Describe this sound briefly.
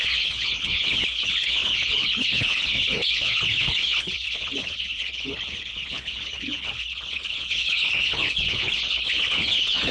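A brooder full of several dozen young chicks peeping continuously in a dense, high chorus. Occasional low knocks and bumps come from the box beneath it.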